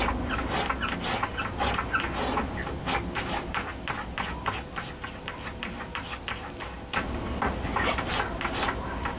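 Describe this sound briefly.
A cat's claws scratching and tapping at a cardboard box and a shelf while it digs.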